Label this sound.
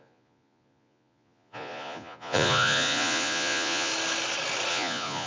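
miter saw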